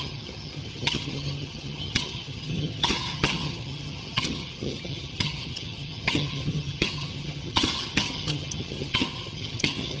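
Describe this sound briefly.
Beach paddle rackets hitting a small ball in rallies.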